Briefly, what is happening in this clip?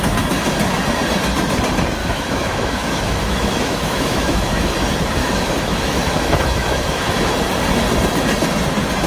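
Loud, steady rumble of a freight train rolling past, its wheels clicking over the rail joints, with thin steady wheel-squeal tones over the rumble.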